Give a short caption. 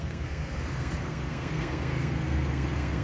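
Street traffic: a steady low rumble of passing cars.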